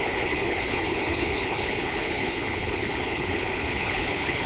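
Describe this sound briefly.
Steady outdoor bush ambience: a continuous high insect chorus over an even background hiss, with a few faint short chirps now and then.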